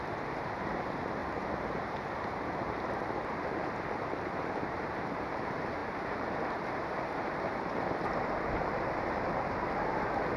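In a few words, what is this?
rain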